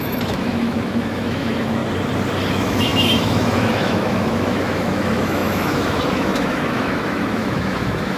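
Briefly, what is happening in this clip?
Road traffic: cars driving past in a steady hum.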